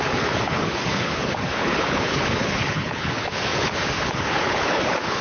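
Chef's knife chopping green peppers on a wooden cutting board: sharp taps about two or three a second, over a steady wash of surf and wind on the microphone.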